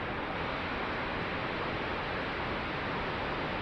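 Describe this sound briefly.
Steady loud rush of wind over a camera riding on a flying radio-controlled P-51 model airplane, with a faint steady motor or propeller tone underneath.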